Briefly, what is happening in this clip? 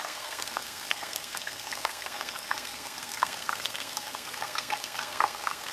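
Shiso-wrapped chicken pieces in rice-flour batter shallow-frying in hot oil in a frying pan: a dense, steady sizzle and crackle of bubbling oil.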